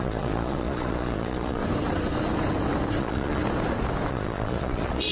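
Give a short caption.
Wind buffeting the microphone on a moving sport motorcycle, over the steady low drone of the bike running along the road.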